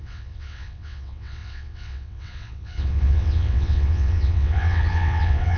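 A rooster crowing for about a second and a half near the end. Under it is a steady low hum that suddenly gets much louder about two and a half seconds in.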